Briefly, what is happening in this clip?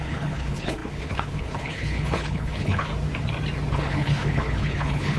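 Close-miked chewing of fast food by two people: wet mouth noises with many small clicks and smacks, over a steady low hum.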